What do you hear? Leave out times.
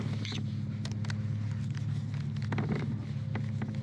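Wind buffeting the camera microphone as a steady low rumble. Scattered light clicks and taps come from handling the baitcasting rod and reel while working a topwater popper.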